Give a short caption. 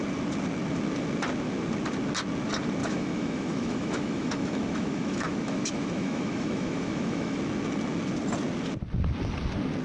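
Cordless drill boring through the sheet-steel wall of a plasma table's water tray in short, choppy bursts.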